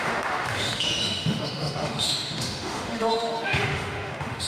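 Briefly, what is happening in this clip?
Live indoor basketball game: a basketball bouncing on a hardwood gym floor, sneakers squeaking in short high chirps, and players' voices calling out, all echoing in a large gym.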